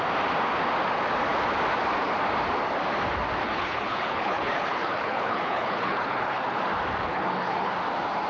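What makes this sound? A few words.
road traffic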